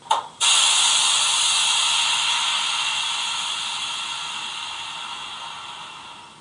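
A Loksound 5 DCC sound decoder in a model Class 24 diesel, running a Class 25 sound file through a small sugarcube speaker, plays a short click and then a steady hiss like air being released, which slowly fades away.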